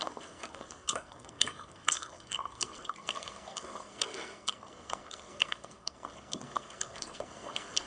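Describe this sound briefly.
A person chewing gum with the mouth open, irregular wet smacks and clicks.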